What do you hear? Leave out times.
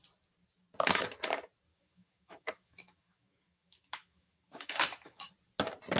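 Small hard objects clicking and clattering in a series of short bursts: makeup cases and tools being handled and set down.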